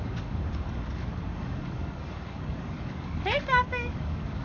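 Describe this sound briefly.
Steady low rumble of a moored water taxi's engine idling, with scattered light footsteps on the gangway.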